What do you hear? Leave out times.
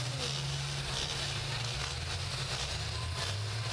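School bus engines running steadily and loud as the buses push against one another in a demolition derby, with a few faint knocks.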